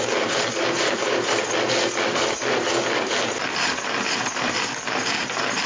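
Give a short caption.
Pigeon pull-cord hand chopper worked with quick, repeated pulls of its cord: a continuous rapid clicking as its blades spin through milk and banana.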